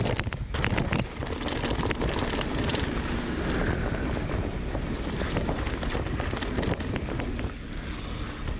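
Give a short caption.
Wind buffeting the microphone on a mountain bike descending a dirt downhill trail, mixed with tyre noise on the ground and scattered knocks and rattles from the bike over rough terrain.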